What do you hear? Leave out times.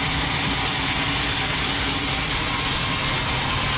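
Large band sawmill running steadily, its blade cutting lengthwise through a big mahogany log to slice off boards; a constant loud machine noise with little change.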